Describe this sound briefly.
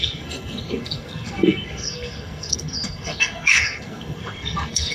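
Light clicks and small metallic scrapes of brass parts and a coil spring as a gas fryer's gas valve is taken apart by hand, with a few short high chirps.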